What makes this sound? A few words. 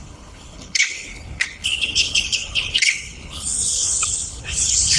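monkey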